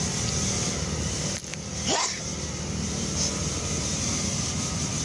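Steady low engine-like rumble, with a sudden dip about one and a half seconds in and one short rising squeal just after it.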